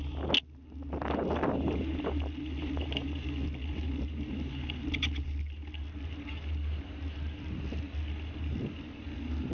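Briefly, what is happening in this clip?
Bicycle-mounted camera on the move.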